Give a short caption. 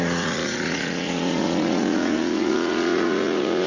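Historic racing sports-car engines at full throttle on a wet circuit, car after car. Each one's pitch climbs and drops back at every upshift, over the hiss of tyre spray.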